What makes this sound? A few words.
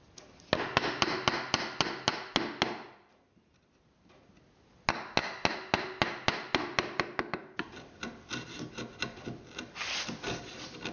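hand filing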